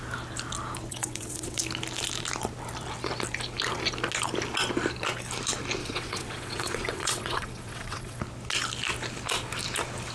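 Close-miked chewing of a soft cheese-topped bread slice: wet mouth clicks and smacks at an irregular pace, louder in the second half, over a faint steady low hum.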